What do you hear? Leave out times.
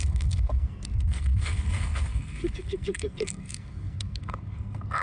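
Peahen calling: a quick run of about six soft, low clucking notes.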